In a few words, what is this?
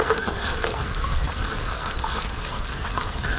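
river water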